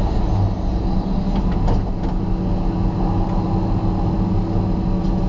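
John Deere 200LC excavator's diesel engine and hydraulics running steadily under load, heard from inside the cab, with a few light clicks.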